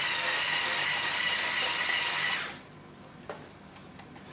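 Electric hand mixer with whisk beaters running steadily in a thick beeswax and olive oil cream in a saucepan, switched off suddenly about two and a half seconds in. A few light clicks follow.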